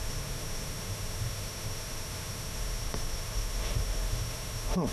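Crickets chirping steadily at night, with a faint low rumble under them. About three seconds in there is a single faint click, and near the end a short sound falling in pitch.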